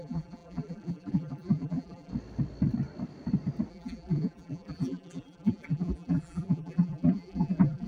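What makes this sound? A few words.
fireworks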